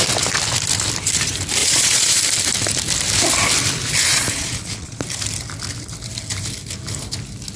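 Dry leaf litter and twigs rustling and crackling as a hand pushes through them to pick an early morel mushroom, loudest about one and a half to two and a half seconds in, then thinning to a few faint crackles.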